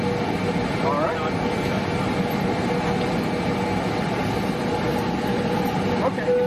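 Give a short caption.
Cabin noise of a Boeing 777 taxiing in at low speed with its engines at idle: a steady hum carrying a constant whine.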